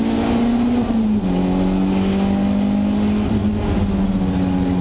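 A BMW 318is (E30) rally car's 1.8-litre four-cylinder engine, heard from inside the cabin, pulling hard at high revs. The pitch climbs, drops at an upshift about one and a half seconds in, climbs again, then dips briefly before holding steady.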